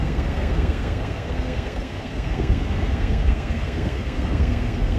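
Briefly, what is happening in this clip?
City street traffic noise: a steady low rumble of passing vehicles.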